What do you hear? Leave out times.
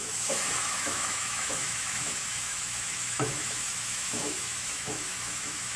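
Shredded white radish (daikon) stir-frying in hot oil, sizzling steadily while a spatula stirs it. There are scattered short knocks and scrapes of the spatula against the pan.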